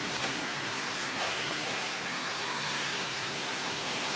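Battered bananas and potatoes deep-frying in hot oil, a steady dense sizzle like rain, with street traffic faintly underneath.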